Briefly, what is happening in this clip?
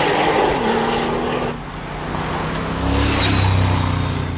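Sports car engines accelerating hard, their pitch climbing, dropping at gear changes and climbing again several times.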